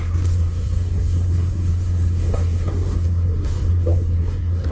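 A steady low hum under faint, scattered ticks and rustles of hands working yarn with a crochet hook.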